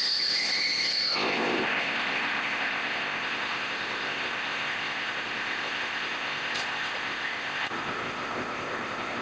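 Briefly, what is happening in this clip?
Joban Line electric train at a station platform, its wheels squealing loudly with several high ringing tones.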